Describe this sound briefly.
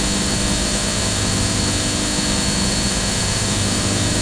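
Steady electrical hum with hiss, with a faint high whine wavering up and down in pitch.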